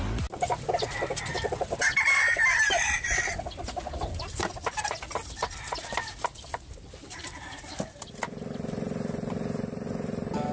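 Chickens in a yard, with a rooster crowing loudly about one and a half seconds in, then a run of sharp clicks and knocks. About eight seconds in, a small boat's engine starts a steady hum.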